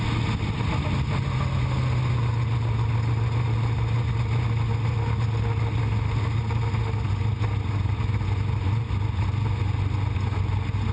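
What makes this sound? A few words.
race car engine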